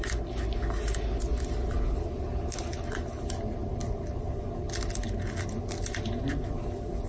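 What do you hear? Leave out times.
Small adhesive stencils being picked up with a razor tip and peeled off a stippled polymer Glock 19 frame: faint, scattered small ticks and crackles over a steady low hum.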